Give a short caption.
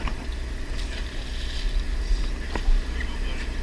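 Wind buffeting the microphone, a low, fluctuating rumble, with scattered light clicks and taps from the fly rod and reel being handled.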